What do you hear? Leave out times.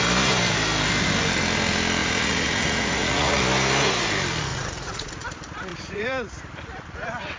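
Honda three-wheeler's single-cylinder engine revving hard under load as it is worked up a bank and out through brush.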